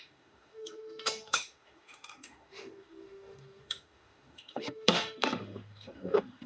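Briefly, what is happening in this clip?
Wet sucking and slurping as snail meat is sucked out of the shells of coconut-milk-stewed snails, again and again. Shells click and the meat is chewed.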